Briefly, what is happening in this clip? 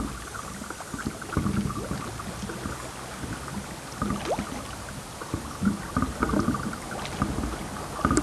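Scuba divers breathing through regulators, heard underwater.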